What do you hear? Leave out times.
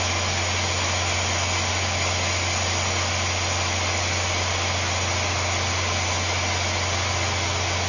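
VIA Rail EMD F40PH diesel locomotive standing with its engine running steadily: a loud deep hum with a high whine on top.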